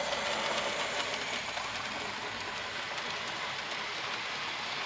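Model railway goods train rolling past on the track behind a model 9F 2-10-0 steam locomotive: a steady rolling rumble from the wagons' wheels, with rapid small clicks over the rail joints.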